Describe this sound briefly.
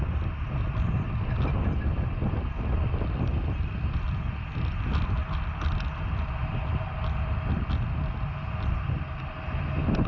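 Wind rushing and buffeting the microphone of a bicycle-mounted action camera at race speed: a steady loud rumble with a hiss, with scattered short clicks throughout.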